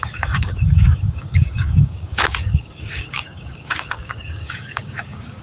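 Night insects trilling steadily on one high thin note. Over it come crackling clicks of grass and stems being pushed through and stepped on, with one sharper snap about two and a half seconds in.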